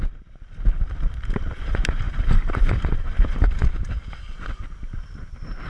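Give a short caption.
Mountain bike riding down a dirt singletrack, heard from a camera on the rider: wind buffeting the microphone and tyres rumbling over dirt and roots, with frequent sharp knocks and rattles from the bike over bumps.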